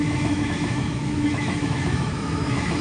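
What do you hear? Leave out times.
Sydney Trains Waratah (A-set) electric train passing through the station without stopping.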